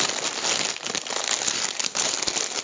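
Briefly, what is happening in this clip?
Clear plastic bags full of LEGO bricks crinkling as they are squeezed and shuffled by hand, with many small clicks throughout.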